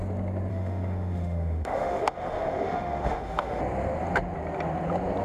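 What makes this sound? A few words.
off-road vehicle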